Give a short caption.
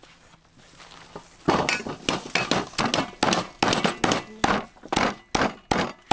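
Wooden pestle pounding a bundle of lemongrass stalks on a wooden chopping board: a few scattered knocks.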